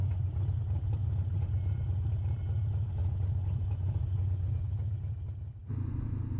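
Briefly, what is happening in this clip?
Cruiser motorcycle engine running with a steady low rumble.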